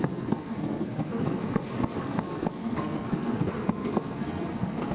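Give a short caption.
Southeastern electric multiple-unit train accelerating past the platform: its traction motors whine in several pitches that rise together as it gathers speed.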